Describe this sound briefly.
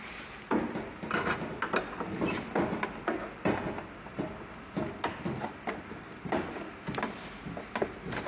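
Handling noise of pliers and gloved hands working inside a plastic appliance housing.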